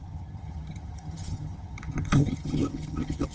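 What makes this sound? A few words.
screwdriver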